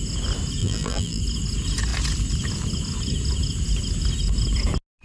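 Night insect chorus: crickets chirping in fast, even pulsing trills, with a low rumble and a few light rustles and clicks underneath. The sound cuts out for a moment near the end, then comes back with a different, lower-pitched insect trill.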